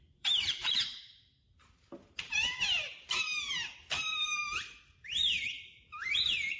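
Rose-ringed parakeet giving a string of squeaky whistles and chirps, several sliding down in pitch, ending with two calls that rise and then hold a steady whistle.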